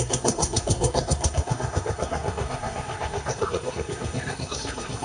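Tractor diesel engine chugging in a fast, even putt-putt rhythm.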